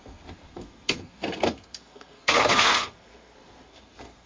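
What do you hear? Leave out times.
An adjustable wrench working the bolt on top of a steel swaging die in a reloading press, turning the bolt to push the formed lead bullet back out of the die: scattered metal clicks and clinks as the wrench is turned and repositioned.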